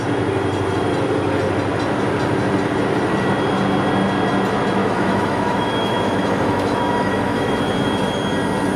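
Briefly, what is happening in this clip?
Passenger excursion train rolling past.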